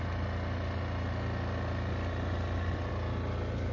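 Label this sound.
vehicle engine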